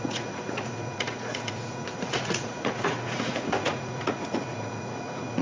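Irregular small clicks and taps of oscilloscope test leads and connectors being handled and clipped on, as a 20-to-1 attenuator and probe lead are hooked to a fuel injector circuit. A steady low hum runs underneath.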